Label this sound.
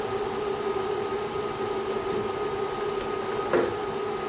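angle grinder, welder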